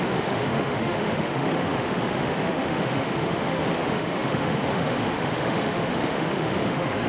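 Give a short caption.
Steady rush of river water pouring over a concrete weir, an even noise with no breaks.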